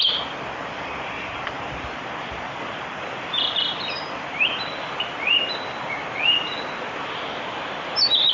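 Male narcissus flycatcher singing over a steady background hiss. A short bright phrase comes right at the start, a longer string of clear upslurred whistles follows around the middle, and another short phrase comes near the end.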